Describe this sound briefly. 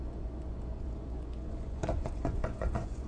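Spatula scraping and knocking inside a plastic pouring-spout container, working stiff, freezer-chilled body butter off its sides and corners: a few scattered soft knocks.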